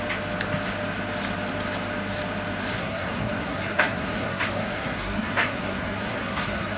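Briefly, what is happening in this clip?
Light clicks and knocks of hands working the plastic cheek piece up off an air rifle's stock over a steady background hum.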